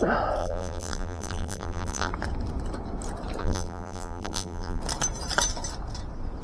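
A bunch of keys jangling, with scattered small metallic clicks, as a gate lock is being unlocked.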